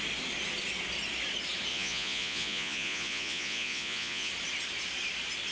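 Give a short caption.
Many birds calling at once from dense palm trees, a steady, high-pitched chattering din that does not let up.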